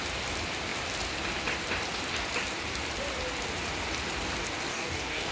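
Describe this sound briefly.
Steady rain, not very heavy, falling on grass, leaves and a puddled dirt path, with the fine ticks of single drops heard through the even hiss.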